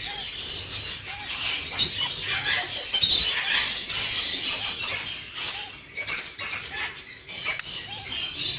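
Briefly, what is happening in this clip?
African grey parrot chick giving rapid, high-pitched begging chirps without pause while the adult feeds it.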